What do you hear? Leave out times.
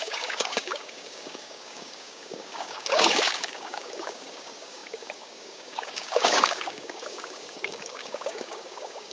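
Slow wading steps in tall rubber hip waders through shallow stream water.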